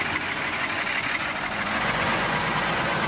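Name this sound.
tractor engine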